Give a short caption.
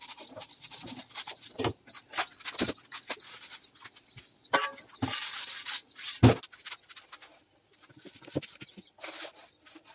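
Stainless steel utensils clinking and knocking, and a steel pot being scrubbed and rinsed at a sink, with two spells of hissing noise.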